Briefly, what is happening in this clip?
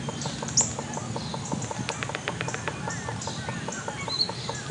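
Outdoor ambience of many small birds chirping and calling.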